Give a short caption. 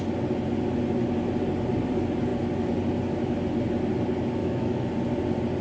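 Steady hum and rush of a lit glass lampworking bench torch and its bench equipment running without a break.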